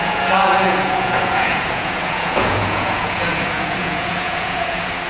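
Indistinct men's voices in the hall, with one sharp click about two and a half seconds in, typical of a snooker ball knocking against another ball or the cushion.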